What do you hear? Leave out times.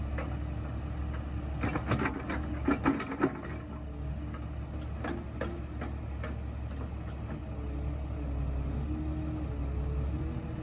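Engine running steadily to power a Bradco 509 truck-mounted backhoe as it digs.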